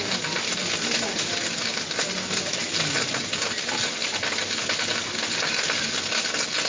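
Food frying in a pan: a steady sizzle with irregular sharp crackles.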